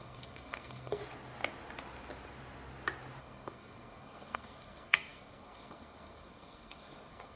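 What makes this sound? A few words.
plastic bottle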